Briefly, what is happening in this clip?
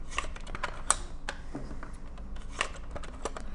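Light plastic clicks and rattles from a Buzzbee Thundershot toy revolver blaster's drum as foam darts are pushed into it one by one and the drum is turned between them.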